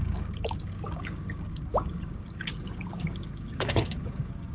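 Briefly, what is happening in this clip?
A fishing reel's drag buzzes as a hooked landlocked salmon pulls line off in runs.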